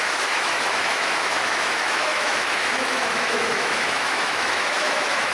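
Congregation applauding steadily in a church hall.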